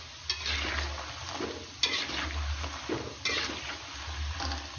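Dough strips deep-frying in hot oil in a metal wok, sizzling steadily, while a metal spatula stirs and turns them, knocking and scraping against the wok a few times. The crackers are being turned once half golden so they brown evenly without burning.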